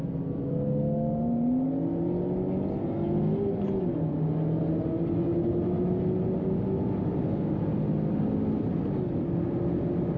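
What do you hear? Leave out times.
Mazda MX-5 ND1 Miata's four-cylinder engine heard from inside the cabin, accelerating hard.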